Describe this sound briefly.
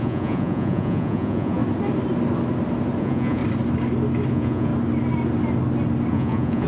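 Bus interior noise while driving: the diesel engine's steady drone with road and tyre noise.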